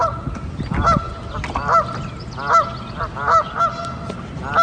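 A Canada goose honking over and over, about a dozen loud, nasal honks at uneven spacing.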